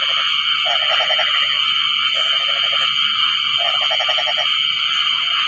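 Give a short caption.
Steady high-pitched night chorus of frogs and insects.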